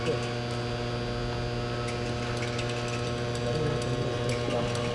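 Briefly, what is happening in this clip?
Steady electrical mains hum with a stack of overtones, running evenly throughout.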